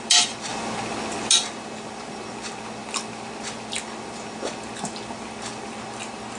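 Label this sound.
spoon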